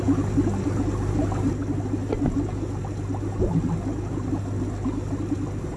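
Aquarium aerator bubbling steadily, the air stream breaking into many small bubbles over a low steady hum. A single light tap sounds near the middle.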